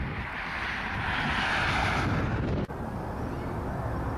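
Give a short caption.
Boeing 737 jet engines as airliners come in to land.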